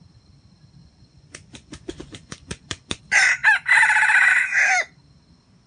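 Red junglefowl rooster crowing: two short notes, then a longer one that drops in pitch at the end. Just before the crow come about ten sharp claps at an even pace, the wing-clapping a rooster gives before it crows.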